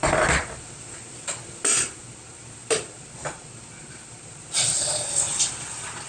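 Kitchen handling noises from cookware and utensils: a dull knock, a sharp clack about one and a half seconds in, two lighter clicks, then about a second of hissing rustle near the end.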